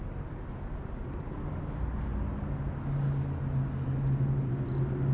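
Subway train rumble at the station platform. A low steady hum comes up about two and a half seconds in and grows louder toward the end.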